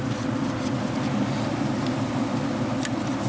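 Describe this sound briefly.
Scattered light metallic clicks and taps of hands and tools working on a small engine's fuel system and carburetor, over a steady low background hum.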